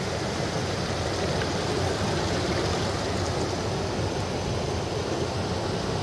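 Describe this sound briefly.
Water of a shallow cascade rushing steadily over a series of low limestone ledges.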